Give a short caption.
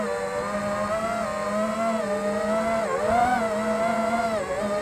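A five-inch FPV quadcopter's brushless motors and props whine, heard through the drone's own onboard camera, the pitch rising and falling with the throttle.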